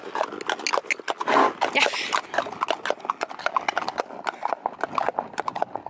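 Horse hooves clip-clopping on a path: a quick, uneven patter of hoof strikes, with a short breathy rush of noise about one and a half seconds in.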